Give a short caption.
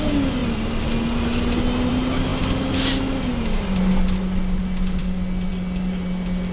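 Cummins six-cylinder diesel and Voith four-speed automatic gearbox of an Alexander Dennis Enviro200 MMC bus, heard from inside the saloon: idling steadily.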